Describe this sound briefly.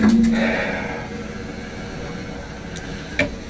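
Desktop PC case being handled and turned on a desk: scattered knocks and clicks.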